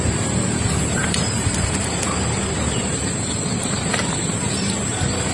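A few sharp clicks as cooking sticks turn mud crabs in a metal pan over a wood fire, the loudest about one and a half seconds in. Behind them runs a steady high-pitched insect drone.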